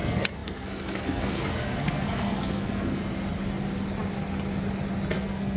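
Steady cabin air rush and low hum inside a parked Boeing 737-800 during boarding, with a sharp click about half a second in.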